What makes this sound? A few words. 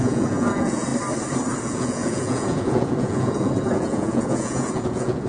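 train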